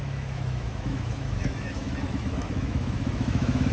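A motorcycle or scooter engine running close by, its low rapid pulsing growing louder from about a second in, over street traffic.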